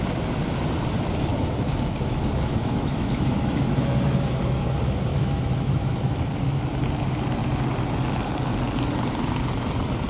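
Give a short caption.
Loud, steady city street noise from car traffic, with a low rumble.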